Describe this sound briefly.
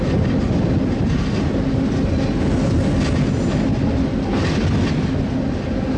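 Container freight train heard from aboard a moving car: a steady rumble of steel wheels rolling on the rails.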